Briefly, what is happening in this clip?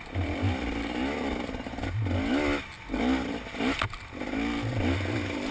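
Off-road motorcycle engine revving up and down over and over with the throttle while ridden over rough ground.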